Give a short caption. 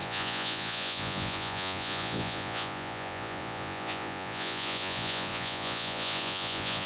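Thin plastic bag crinkling and rustling as it is handled and opened, in two long stretches. Two sharp clicks come before the rustling starts.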